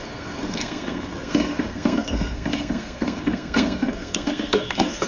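Wooden spatula stirring thin tomato gravy in a pressure cooker pot: faint sloshing with soft, irregular knocks and scrapes against the pot, starting about a second in.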